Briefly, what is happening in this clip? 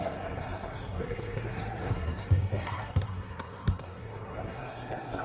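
Basketball game sounds echoing in a large gym: a ball bouncing on the hardwood court, with many short knocks, amid indistinct voices of players and spectators calling out.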